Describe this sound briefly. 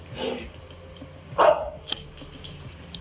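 A dog barking indoors.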